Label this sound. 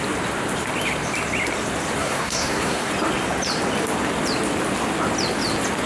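bird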